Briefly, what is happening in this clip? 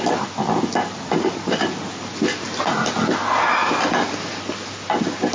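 A Labrador gnawing on a deer-antler dog chew: irregular clicks and scrapes of teeth on hard antler.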